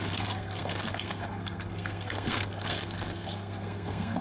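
Cardboard product box and its sleeve being handled and opened, with light rustling and crinkling of the packaging and one sharper rustle about halfway through.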